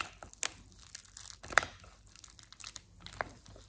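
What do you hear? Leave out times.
Wooden spoon stirring and scooping chocolate cereal in chocolate milk in a glass bowl, a scatter of sharp clicks and crackles.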